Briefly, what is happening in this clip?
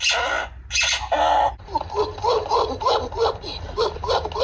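Great ape calls.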